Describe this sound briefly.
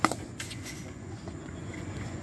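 Sharp knocks and clicks at irregular intervals, about a dozen, from cricket net practice on a concrete pitch, over a steady low background noise.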